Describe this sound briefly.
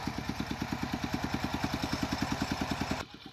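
Single-cylinder diesel engine of a công nông two-wheel-tractor hauler running with a rapid, steady beat of firing strokes.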